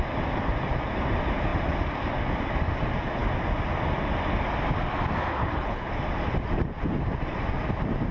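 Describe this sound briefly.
Wind rushing over the camera microphone at downhill speed, a loud steady roar with a low road rumble underneath.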